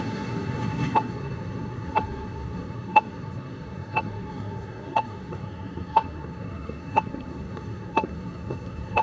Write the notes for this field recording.
Audible crosswalk signal at Lexington Ave, Manhattan.